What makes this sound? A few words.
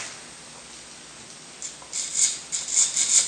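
RC servo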